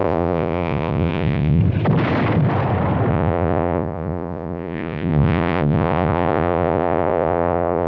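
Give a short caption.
Artillery barrage in a war-drama soundtrack: a continuous din of shell explosions.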